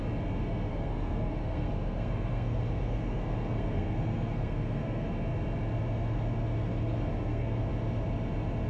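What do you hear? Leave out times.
Light single-engine plane's piston engine and propeller running steadily at high power while climbing out after takeoff, heard from inside the cockpit as a constant low drone.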